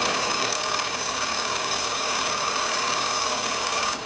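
Bench grinder stone wheel grinding a coil-spring steel slitter punch to rough shape: a steady, high-pitched grinding hiss that stops shortly before the end.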